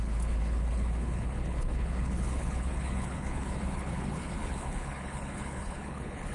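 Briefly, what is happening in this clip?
A car engine running with low road rumble, heard from inside the cabin as the car moves off and drives along a road.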